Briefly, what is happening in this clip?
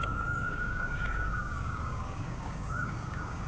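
Emergency vehicle siren.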